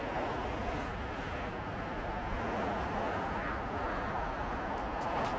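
Wind rushing over the microphone with road and traffic noise while riding an electric scooter, a steady low rush. About four and a half seconds in, a fast light ticking, about five a second, starts.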